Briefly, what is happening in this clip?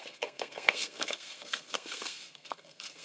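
Thick patterned craft paper being folded by hand along its score lines and pressed flat, giving irregular paper crackles and rustles.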